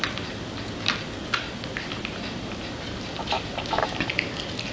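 Yorkshire terrier chewing a raw chicken leg, her teeth cracking and crunching the bone in soft, irregular clicks that come faster in a run near the end.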